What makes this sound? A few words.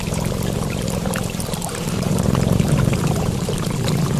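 water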